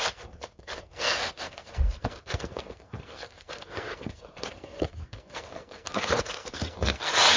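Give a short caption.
Cardboard bobblehead box and its packaging being handled and opened: scraping, rubbing and tearing.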